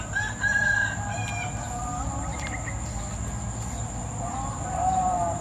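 Rooster crowing: one long held call starting about half a second in, sliding lower at the end.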